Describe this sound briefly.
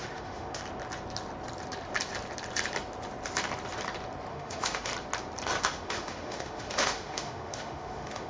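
Hands tearing open a baseball card pack and sliding the stack of cards out.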